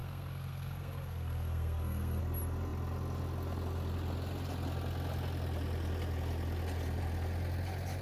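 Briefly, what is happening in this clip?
Heavy diesel engine of earthmoving machinery running with a deep, steady hum.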